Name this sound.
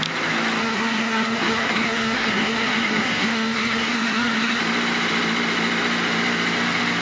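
motorcycle engine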